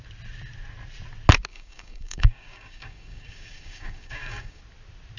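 Two sharp knocks a little under a second apart as a metal rainwater downpipe is gripped and handled, the first very loud, followed by brief rustling and scraping of hand and sleeve along the pipe.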